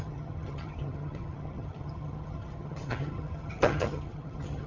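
Inside a Sotetsu 10000 series commuter car standing at a platform with its doors open: a steady low hum of the stopped train. About four seconds in there is a sharp knock with a short ring, and a softer one a second before it, as a passenger in sandals walks past on the floor.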